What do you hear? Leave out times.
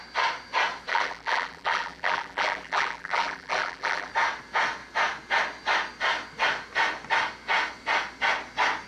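ESU LokSound DCC sound decoder in an HO scale Rapido Canadian Pacific H1b Hudson (4-6-4) model playing steam exhaust chuffs through the locomotive's speaker.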